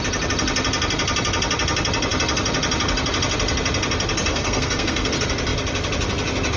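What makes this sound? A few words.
ship machinery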